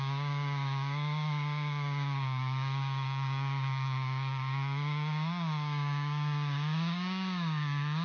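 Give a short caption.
Husqvarna two-stroke chainsaw at full throttle cutting into a large log, its pitch dipping several times as the chain bogs in the wood.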